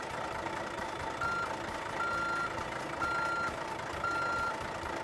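Truck reversing-alarm beeps, six short single-pitched beeps about one a second, starting about one and a half seconds in, over a steady background noise: the sound of a dump truck backing up.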